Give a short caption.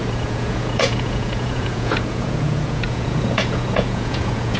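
Sparse, irregular light clicks and taps on a plastic hamster cage and its tubes as the animals move against it.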